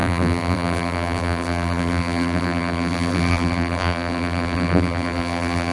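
Class 66 diesel locomotive running light engine at low speed, its two-stroke V12 engine giving a steady rumble. A thin high whine rises slowly in pitch above it.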